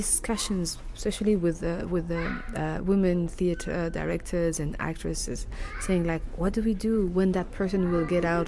City Library, Hamm, Germany - The heritage of genocide…
… Carole continues telling us how artists, and especially women artists picked up the task of facing the heritage of genocide und of healing social trauma…
16 June 2014